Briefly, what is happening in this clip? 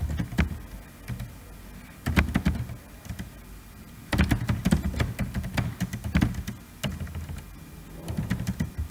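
Computer keyboard typing, several runs of rapid keystrokes separated by short pauses.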